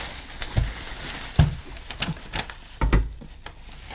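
Bubble wrap and plastic packaging crinkling and rustling as pieces are unwrapped by hand, with several sharp clicks scattered through.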